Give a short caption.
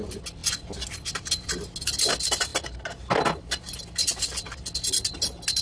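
The stainless-steel tube legs and chain of a camping cooking stand clinking and jangling against each other as they are handled.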